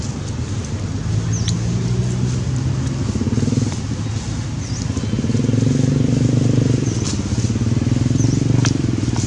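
An engine drones steadily, its pitch swelling and easing off over a few seconds. Short high chirps and a few sharp clicks come through now and then.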